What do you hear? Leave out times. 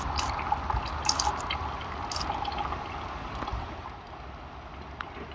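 Liquid dripping and trickling.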